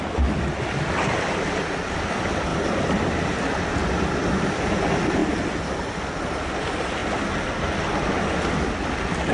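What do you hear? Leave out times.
Sea surf washing on the shore in a steady rush.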